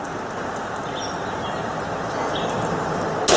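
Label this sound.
pistol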